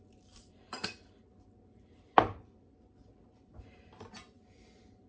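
Kitchen things being handled and set down: a light clack about half a second in, a loud sharp clink about two seconds in, and a few softer knocks near the end.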